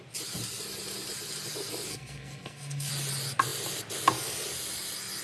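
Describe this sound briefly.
Aerosol spray-paint can hissing in long sprays, broken by several short pauses.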